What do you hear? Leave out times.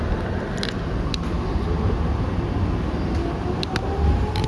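Tokyu 8500 series electric commuter train heard from inside the car, seated over the air compressor.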